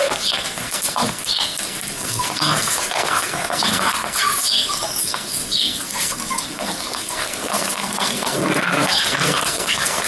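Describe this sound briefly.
Shetland sheepdogs play-fighting.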